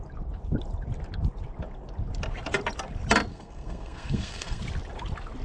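Wind buffeting the microphone and lake chop slapping a boat's hull, with a sharp splash about three seconds in and more splashing after it as a crappie is netted at the surface.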